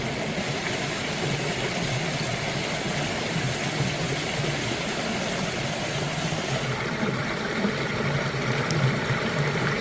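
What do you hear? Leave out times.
Water of a rocky stream running steadily, an even rushing that shifts in tone a few times.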